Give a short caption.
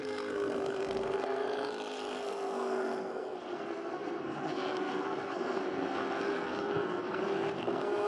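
Stock-car racing engines running hard around a short oval, their pitch rising and falling over and over as the cars come past and drive away down the straights and through the turns.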